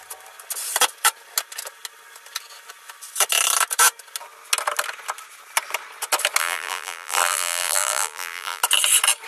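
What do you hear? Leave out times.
Handling noise from tools and hardware: scattered clicks, knocks and rattles of metal parts and a bar clamp being moved against a wooden board, with a few short scraping stretches.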